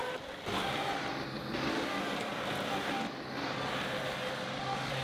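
John Deere 2038R compact tractor's three-cylinder diesel engine running steadily while the front loader works the bucket in the dirt.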